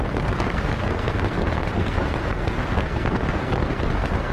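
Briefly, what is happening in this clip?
Loud, steady wind rush buffeting the microphone of a camera mounted on a Suzuki Bandit motorcycle riding at about 110 to 150 km/h, with the bike's running and road noise underneath.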